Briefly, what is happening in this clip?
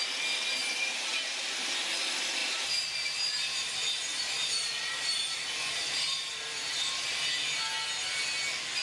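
A 4-inch angle grinder with a wire brush scouring burnt powder coat off the inside of a steel truck wheel rim: a steady high whine over harsh scraping.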